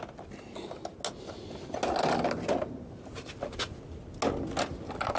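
A clear plastic squid-jig tackle box being handled and opened on an aluminium bench: a few sharp clicks and knocks of the plastic case and lid, with handling noise in between.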